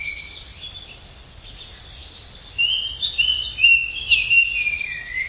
Jungle ambience. Nagarhole Wildlife Sanctuary.
I recorded this sound at the Nagarhole Tiger Reserve in Karnataka, India. The sound is recorded on my iPhone 12 Pro using the Dolby On app. There are unfortunately some minor unwanted sounds in the recording caused by things like someone moving in their seat. But it’s a nice ambient recording to use if you are able to edit around it. The recording was done at 7:30am.
exterior, Jungle, insects, wildlife, crickets, field-recording, ambience, birds, chirping, forest